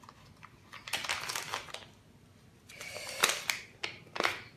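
Paper sachet of baking powder crinkling as it is handled and opened, in two short spells, with a few light clicks near the end.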